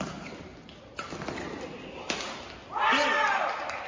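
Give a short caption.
Badminton doubles rally.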